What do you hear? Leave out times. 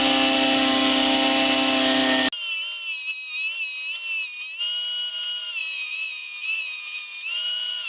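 Benchtop planer-jointer running as a board is fed over its cutterhead: a loud steady motor whine with cutting hiss.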